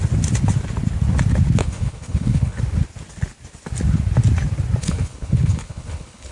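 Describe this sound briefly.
Hoofbeats of a ridden Tennessee Walking Horse moving over a dirt arena, a run of repeated clip-clop footfalls.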